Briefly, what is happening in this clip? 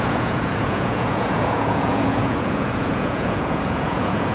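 Steady road traffic going by.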